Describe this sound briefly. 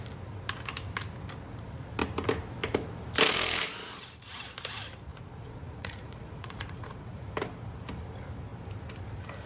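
An impact wrench fires in a few short bursts on swollen, stuck lug nuts.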